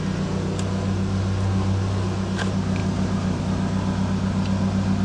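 A steady low mechanical hum, like a small motor running, with a fast even flutter.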